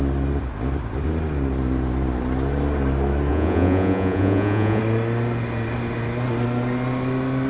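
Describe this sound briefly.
Suzuki GSR750's inline-four engine through a Fuel stainless round micro exhaust with the dB-killer fitted, revs rising and falling over and over as the throttle is opened and shut at low speed. The revs hold steady for a while late on.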